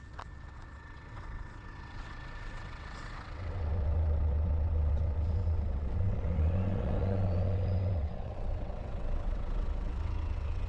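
Vehicle engine idling steadily close to the microphone, coming in loudly about three and a half seconds in after a quieter stretch.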